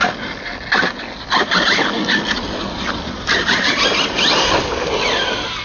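Electric RC car running over rough ground, with scattered knocks and clatter and a whine that falls in pitch about five seconds in.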